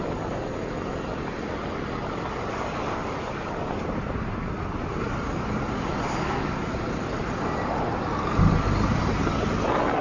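Steady road noise heard from a moving motorcycle: engine, tyres and passing traffic, with a short low thump about eight and a half seconds in.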